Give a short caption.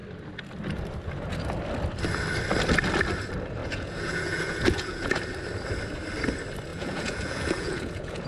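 Fatbike riding dirt singletrack: wide tyres rolling and rumbling over the ground, with knocks and rattles from bumps.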